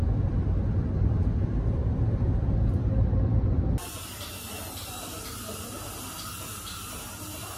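Steady low road rumble inside a moving car's cabin for about four seconds, then a sudden cut to a quieter, even hiss for the rest.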